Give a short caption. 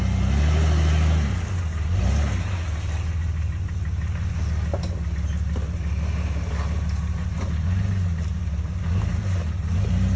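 Jeep engine running at crawling speed, its pitch rising and falling again and again as it is throttled over rocky trail, with a few sharp knocks along the way.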